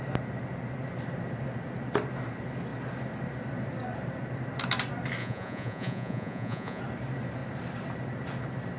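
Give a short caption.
A butcher's knife cutting meat away from a back bone with ribs, with scattered sharp clicks and knocks as the blade meets bone and the table, over a steady low hum.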